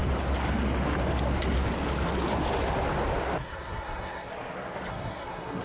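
Wind buffeting the microphone over the wash of waves against the jetty rocks. The wind rumble cuts off sharply about three and a half seconds in, leaving a quieter wash of water.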